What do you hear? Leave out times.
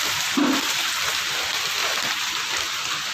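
Steady light rain falling outdoors, an even hiss with scattered drips and clicks.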